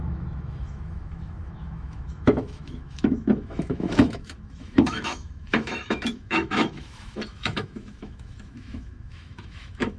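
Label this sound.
control arm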